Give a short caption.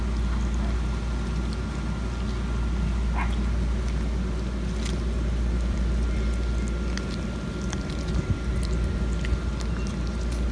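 Short, high-pitched animal calls in small clusters over a steady low rumble.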